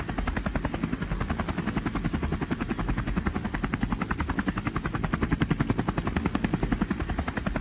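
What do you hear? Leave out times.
Robinson R44 Clipper II helicopter in cruising flight, heard from inside the cabin: a steady, loud drone of engine and rotor with a fast, even pulsing from the two-blade main rotor.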